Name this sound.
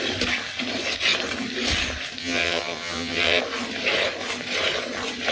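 stirring spatula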